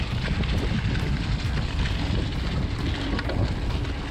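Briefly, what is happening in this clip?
Wind rushing over the camera microphone on a moving mountain bike, with its tyres rolling over dry leaf litter on a forest trail and small clicks and rattles from the bike throughout.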